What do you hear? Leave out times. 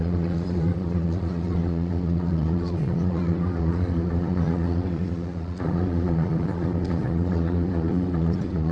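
Spectators chattering over a steady low hum.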